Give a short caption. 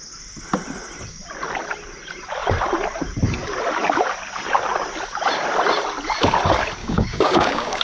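Kayak paddle strokes dipping and splashing in river water.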